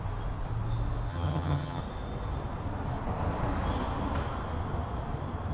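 Steady outdoor background noise: a low rumble with a hiss over it.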